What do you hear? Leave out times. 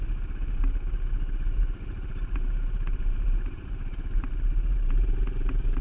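Dirt bike engine running steadily close to the microphone, with wind and trail bumps rumbling on the mic.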